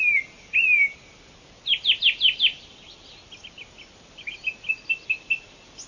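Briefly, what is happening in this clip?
Songbirds singing: a run of short phrases of high chirps, quick trills and down-slurred whistled notes, repeated with brief pauses between them, over a faint steady background hiss.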